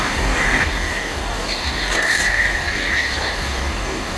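Outdoor ambience of chirping and trilling creature calls. Quick runs of short high chirps repeat several times over a steady low rumble.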